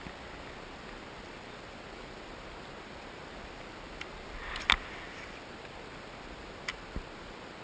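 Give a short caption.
A cast with a fishing rod and reel from a kayak.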